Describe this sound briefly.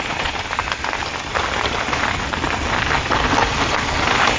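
Mountain bike riding down a dirt trail: tyres rolling and crunching over the ground, with frequent sharp clicks and rattles from the bike and a steady low wind rumble on the microphone.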